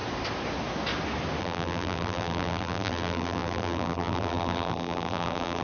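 Steady rushing city street noise of traffic and wind, with a low hum that grows louder through the middle and a few faint clicks.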